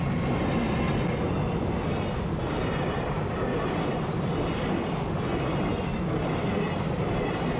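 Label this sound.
freight train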